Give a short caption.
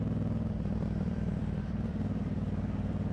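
Triumph Bobber's 1200 cc parallel-twin engine running under way at road speed. Its note changes several times as the throttle is opened and closed.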